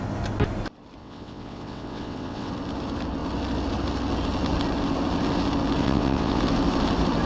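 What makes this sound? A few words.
car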